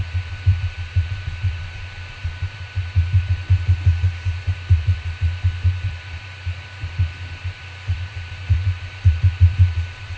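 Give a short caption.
A paintbrush dabbed repeatedly onto a craft surface, stippling paint onto paper leaf shapes: dull, irregular low taps in quick runs with short pauses.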